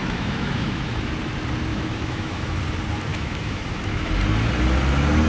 Soundscapes > Urban
Night Kids playing at playground vTWO October 4 2025
A nightime recording of young kids playing, fairly late at night, at a neighborhood park in a small Illinois town. The genuine sound of the kids, with not a care in the world and only enjoying the moment, echos all around the mostly sleeping houses. I really love this soundscape because it brings me back instantly to my own childhood; a childhood from a real place many miles from where I live now. I can listen to this and all of my adult troubles of today, literally melt away. This was recorded with a Marantz PMD 661 using a highly directional, Sennheiser MKH 8070. Recorded on Saturday night, October 4 2025 at 8:45PM at night.